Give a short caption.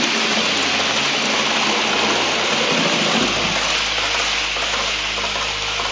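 H0-scale model ÖBB Railjet train rolling past on the layout track.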